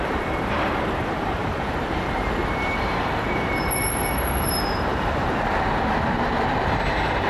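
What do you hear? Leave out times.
Busy city street traffic.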